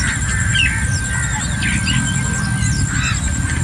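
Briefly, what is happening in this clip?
Many birds calling and chirping in short scattered notes, over a steady low rumble and a thin steady whistle.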